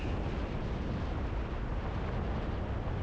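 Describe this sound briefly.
Strong wind buffeting the microphone: a steady, loud rumble and rush.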